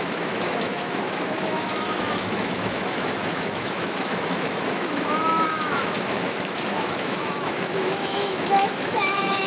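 Steady rain falling on a concrete rooftop floor.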